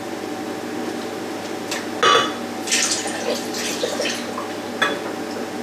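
Whole milk being poured into a blender jar over ice and mango, with a sharp clink against the jar about two seconds in.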